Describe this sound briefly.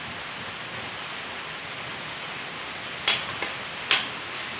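Metal spoon clinking and scraping against a metal mixing pan of banana cake batter: a few single clinks.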